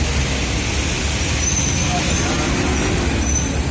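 Diesel engines of light trucks running slowly in low gear on a climb, a steady low rumble without revving.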